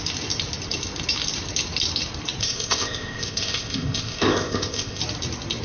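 Mustard oil sizzling and crackling in a wok as a tempering of nigella seeds and slit green chillies fries in it, with two short knocks, the louder about four and a half seconds in. The sizzle cuts off abruptly just before the end.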